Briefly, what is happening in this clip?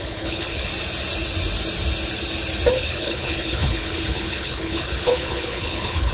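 Kitchen tap running a steady stream into a stainless steel pot of water in the sink, with a few light knocks as eggs are set into the pot.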